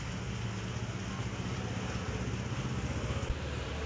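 Heavy monsoon rain falling steadily onto a flooded street, with a small engine idling underneath.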